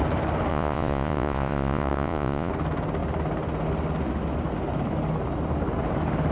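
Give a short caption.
Helicopter running on the ground with its rotor turning before take-off: a loud, steady drone with a low pulsing beat.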